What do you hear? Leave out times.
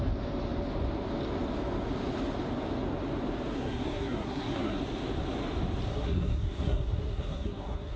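Harbour ambience on the water.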